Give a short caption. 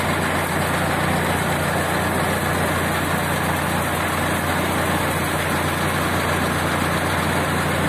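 Tractor engine running steadily at a constant speed, driving a PTO chaff cutter, as a continuous even machine hum.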